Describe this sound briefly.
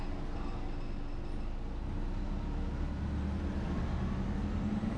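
Cabin sound of a 2004 Gillig Advantage transit bus under way: engine and drivetrain running steadily.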